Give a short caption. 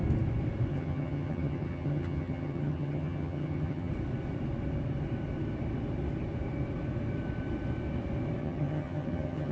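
Hankyu 7000-series electric train running between stations, heard from inside the carriage: a steady rumble of wheels on rail under a faint motor whine that slowly drifts in pitch.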